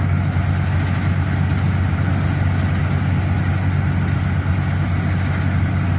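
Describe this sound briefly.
Javatech rice combine harvester running steadily while harvesting, a constant loud engine hum mixed with the rushing noise of its cutting and threshing machinery.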